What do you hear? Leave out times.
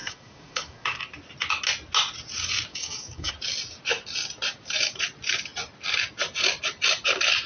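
Scissors cutting through thin plastic from a PET bottle: quiet, irregular snips and scratchy rasping of the plastic, coming in short runs with pauses between.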